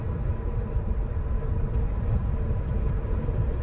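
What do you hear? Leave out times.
Wind buffeting the microphone and tyre rumble from a moving bicycle: a dense, steady low rumble with scattered light clicks and a faint steady hum.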